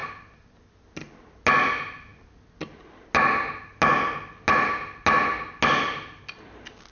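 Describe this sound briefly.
A heavy knife blade chopping down through a piece of silver onto a wooden board, cutting off hacksilver: about seven sharp strikes, each with a short metallic ring.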